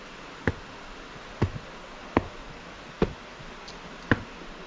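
Footsteps: five sharp steps, about one a second.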